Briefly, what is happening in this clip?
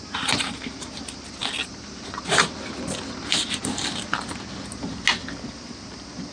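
Scattered small clicks, taps and rustles of hands working on a classic Mini's handbrake lever and its leather-wrapped grip.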